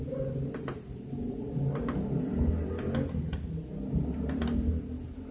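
Pitsos Vario 5 washing machine running: an uneven low hum and rumble from the drum and motor, with a few sharp clicks and knocks scattered through.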